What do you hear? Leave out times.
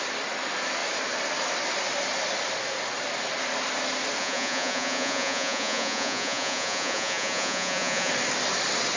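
A small motorcycle engine running at idle.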